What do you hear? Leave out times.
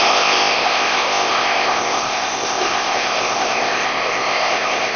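MSR PocketRocket canister stove burning steadily under the Esbit coffee maker, a steady rushing hiss of the gas flame while the water heats toward the boil.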